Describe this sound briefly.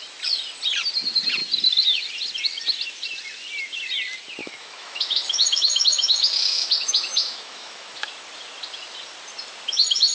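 Birds singing in open farmland: scattered high chirps.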